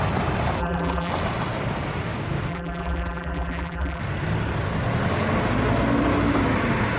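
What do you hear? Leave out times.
Embraer 195-E2 airliner's Pratt & Whitney PW1900G geared turbofans running at taxi power as it rolls past on a wet runway.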